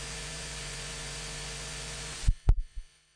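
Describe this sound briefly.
Steady electrical mains hum, several low tones with a faint wavering high whine above them.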